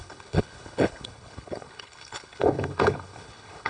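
A large leather workpiece being slid and repositioned across a stone slab and wooden workbench: a soft rustle, then a dull thud and two sharp knocks near the end.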